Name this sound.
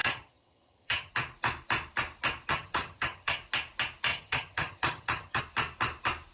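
hammer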